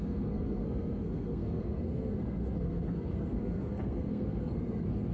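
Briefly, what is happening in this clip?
Airbus A320 cabin noise while taxiing: a steady low rumble from the jet engines at taxi power, with a faint steady high whine over it, heard from inside the cabin.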